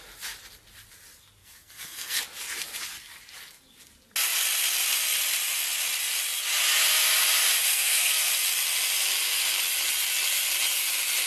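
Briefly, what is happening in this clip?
A hand-forged steel hammer head is handled in a metal bench vise, making scattered clicks and knocks and a quick run of ticking.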